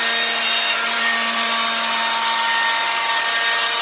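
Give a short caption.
Handheld electric router with a radius (round-over) bit running at steady speed, rounding the edge of wooden stair treads.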